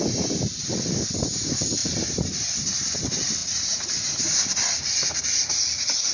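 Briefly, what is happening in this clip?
Small narrow-gauge steam locomotive moving slowly with its cylinder drain cocks open: a loud, steady hiss of escaping steam over low, uneven chuffing.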